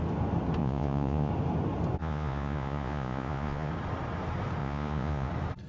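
Steady engine and road noise heard from inside a vehicle's cab while it drives at highway speed.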